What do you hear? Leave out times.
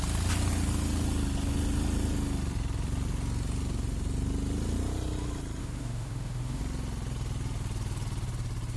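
Motorcycle engine running steadily while riding along a road.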